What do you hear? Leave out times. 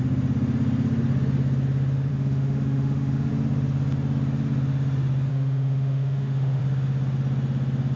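John Deere riding lawn mower's engine running steadily as the mower is driven around.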